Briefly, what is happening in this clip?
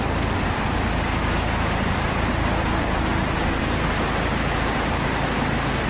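Mazda RX-8's two-rotor rotary engine idling through an aftermarket muffler: a steady low hum under a constant hiss.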